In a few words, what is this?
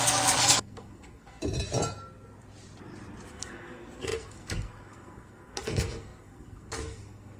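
cooking pot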